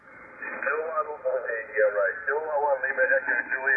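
A man's voice received on lower sideband, heard through the Yaesu FTdx5000MP transceiver's speaker: narrow, muffled shortwave audio with the highs knocked down by the LSB carrier insertion point set to −200 Hz. Near the end the setting goes back to zero and the upper voice range sounds brighter.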